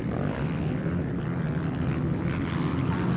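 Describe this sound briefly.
Engines of several off-road motorcycles racing across sand dunes, running and revving at once in a continuous buzz whose pitch rises and falls.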